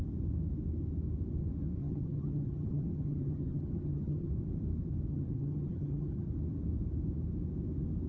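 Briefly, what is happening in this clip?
Steady low rumble of a Boeing 737-700's CFM56-7B jet engines and the airflow over the airframe, heard inside the passenger cabin in flight.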